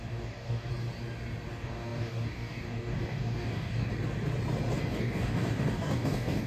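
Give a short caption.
Freight train rolling past.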